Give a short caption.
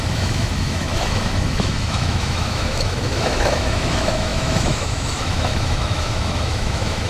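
Motorcycle engine running steadily at low road speed, heard from the rider's seat, with a constant low rumble and no pauses.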